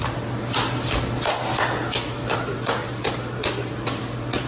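Pizza dough being slap-stretched, smacked from hand to hand: an even run of sharp smacks, two or three a second, over a steady low hum.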